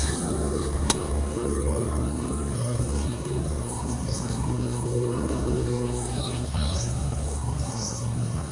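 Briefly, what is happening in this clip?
Steady high-pitched insect drone with short bird chirps scattered throughout, over a low hum.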